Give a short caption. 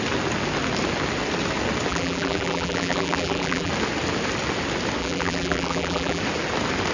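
Heavy rain falling steadily, a dense, even hiss of rain on surfaces.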